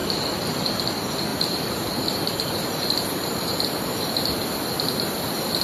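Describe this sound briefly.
Rainforest insects calling steadily.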